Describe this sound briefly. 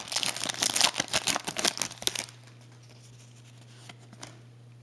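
Plastic wrapper of a 2009 Upper Deck Champs hockey card pack crinkling and tearing as it is ripped open by hand. The crackling comes in two long bouts.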